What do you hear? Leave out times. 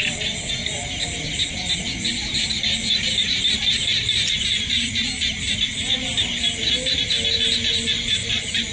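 Chorus of insects.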